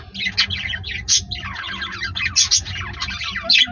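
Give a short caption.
Indian ringneck parakeets chattering in rapid, high chirps and squawks during courtship.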